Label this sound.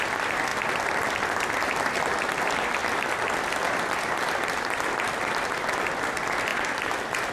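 applause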